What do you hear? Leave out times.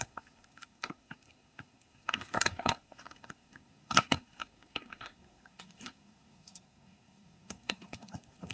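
Hands squeezing and pressing a large blob of slime.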